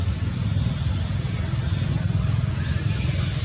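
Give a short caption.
Steady high-pitched insect chorus over a low, even rumble.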